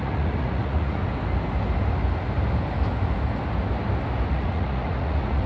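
Steady low outdoor rumble under an even hiss, with no distinct events: city ambience.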